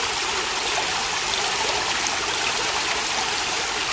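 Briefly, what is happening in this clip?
Steady rushing of running water, even and unbroken.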